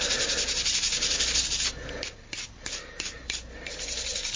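Toothbrush bristles scrubbing a steel knife blade coated with toothpaste, in fast back-and-forth strokes that work at stubborn ground-in spots. About halfway through the scrubbing thins to a few separate strokes, then picks up again near the end.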